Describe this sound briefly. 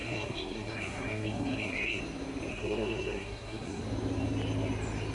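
Rainforest ambience: birds calling with scattered chirps and short high repeated calls, over a low steady hum.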